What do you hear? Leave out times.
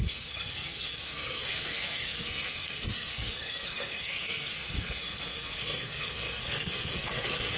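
Outdoor nature ambience.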